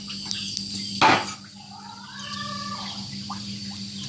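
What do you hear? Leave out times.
A knife chopping into a mango stone on a wooden chopping board.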